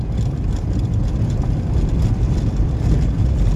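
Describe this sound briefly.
Car driving slowly along a gravel road, heard from inside the cabin.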